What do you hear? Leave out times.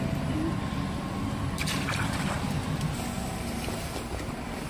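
Water sloshing and splashing as long-tailed macaques move through a shallow pond.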